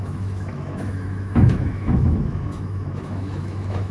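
Two dull low knocks about half a second apart, over a steady low hum of room or equipment noise.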